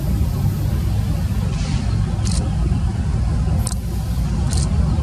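BNSF diesel locomotives passing close by on a curve: a loud, steady low engine rumble with wheel and rail noise, broken by a few brief high-pitched ticks.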